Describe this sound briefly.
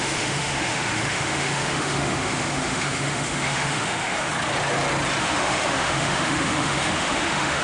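Drum wood chipper running and chipping scrap wood slabs: a loud, steady machine noise over a low hum.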